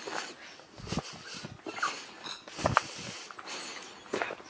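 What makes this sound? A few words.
breathing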